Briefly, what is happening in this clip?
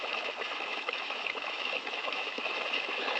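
English springer spaniel running through shallow floodwater, a continuous rush of small splashes.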